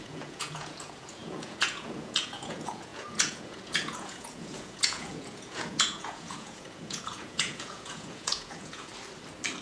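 Close-up wet chewing: sticky, smacking mouth clicks at irregular intervals, about one or two a second, from eating pork and rice.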